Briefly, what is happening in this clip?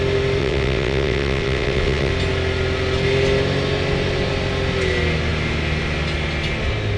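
Can-Am Maverick X3 side-by-side's turbocharged three-cylinder engine running while driving along a gravel trail. Its pitch rises and falls several times as it speeds up and eases off.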